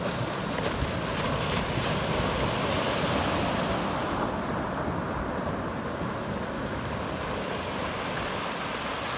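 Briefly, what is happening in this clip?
Small sea waves breaking and washing over a pebble beach, with wind rumbling on the microphone.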